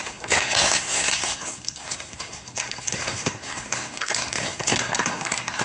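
Plastic wrapper of an individually packaged Japanese cake being handled and torn open: crinkling with sharp, irregular crackles, thickest about a second in and again near five seconds.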